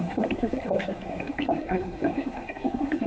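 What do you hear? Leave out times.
Scuba diving breathing heard underwater: short hissing inhalations through the regulator and bubbling, gurgling exhalations.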